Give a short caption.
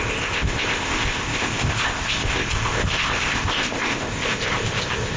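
Fish in a thin tempoyak sauce sizzling and bubbling in a wok over a gas flame, with a metal spatula scraping and clicking against the wok as it is stirred.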